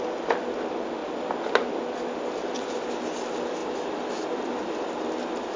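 Steady low room hum with two light clicks about a half and one and a half seconds in, then faint dry rustling as latex-gloved hands rub together.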